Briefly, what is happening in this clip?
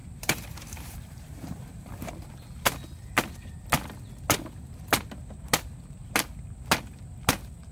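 A blade chopping through woody shrub stems at their base.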